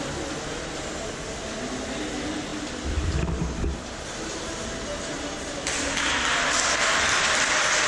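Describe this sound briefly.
Echoing indoor swimming-pool hall.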